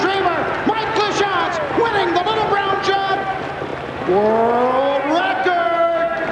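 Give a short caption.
Harness-race commentary: a man calling the stretch drive and finish continuously in a raised, high-pitched voice, stretching out some words.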